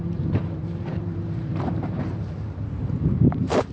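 Steady low drone of a ferry's engine for about two and a half seconds, over wind rumbling on the microphone. Near the end, gusts buffet the microphone loudly.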